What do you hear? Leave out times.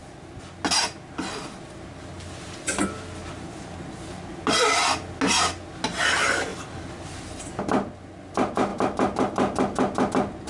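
Kitchen knife chopping vegetables on a plastic cutting board, shredding cabbage and slicing cucumber.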